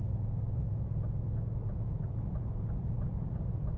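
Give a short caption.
Diesel engine of a Scania P410 truck running steadily under way, heard with road noise.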